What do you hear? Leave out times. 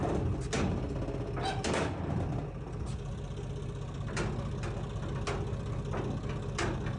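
Tractor engine idling steadily, with a series of sharp metal clanks and knocks from corrugated sheet-metal gate doors being swung and latched.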